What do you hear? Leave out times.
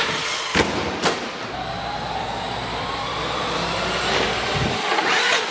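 Traxxas RC monster truck driving across a concrete floor, its tyres rolling and its motor whining higher as it speeds up, with a few sharp knocks as it hits and comes off a small ramp.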